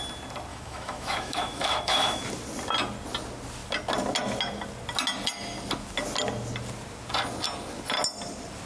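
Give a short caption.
Steel parts of a John Deere 50 series drill opener clinking and knocking against each other as the coil spring and firming wheel arm are worked onto the pivot pin by hand. The sound is irregular metallic clinks and taps, some ringing briefly, over a steady low hum.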